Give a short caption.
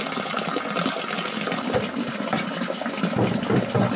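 Sharp knocks of a knife working a banana stem on a bamboo raft.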